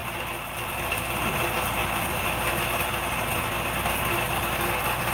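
Steady mechanical hum with a faint constant high tone running under it.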